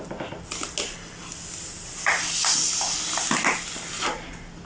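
Breath blown into the small hole of a folded paper origami cube to inflate it: a soft airy hiss lasting about two seconds, starting about two seconds in, with a few light clicks of the paper.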